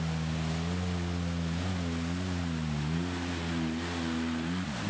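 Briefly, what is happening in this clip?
Polaris RZR side-by-side's engine revving hard as it ploughs through a deep mud hole, with mud and water spraying.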